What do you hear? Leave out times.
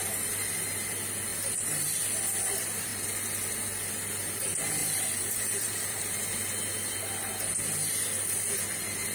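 Siemens ADVIA 1800 clinical chemistry analyzer running: a steady hum and high hiss from the machine.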